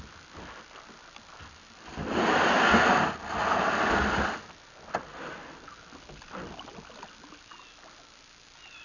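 Plastic kayak hull scraping over a gravel bank as it is pushed off into the water, in two pushes lasting a couple of seconds together, followed by a single light knock.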